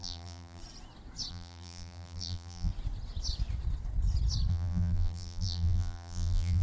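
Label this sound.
bird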